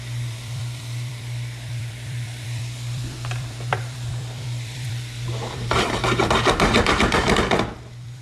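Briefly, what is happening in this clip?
Mixed vegetables sizzling in a pan with a steady hiss over a low pulsing hum, with a few light clicks.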